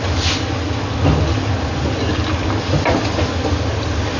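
Wooden spatula stirring spinach and milk in a metal cooking pan, with a few short scrapes and taps against the pan, over a steady low hum.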